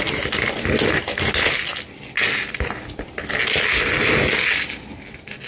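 Loose jewelry clinking and rustling as pieces are picked through and handled, with a few sharp clicks.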